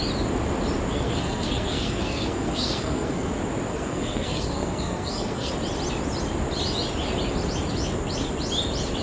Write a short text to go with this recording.
Birds singing, Sound of the waves, Zoom H2n MS +XY